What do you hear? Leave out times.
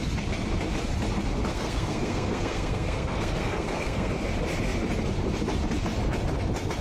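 Passenger train running steadily at speed, heard from inside a carriage at the window: a continuous loud rumble of the wheels on the rails, with the clickety-clack of the wheels over the rail joints.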